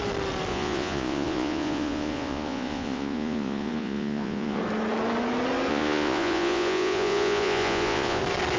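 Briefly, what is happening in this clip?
Kawasaki ZX-10R superbike's inline-four engine at racing speed, heard from an onboard camera with wind rush.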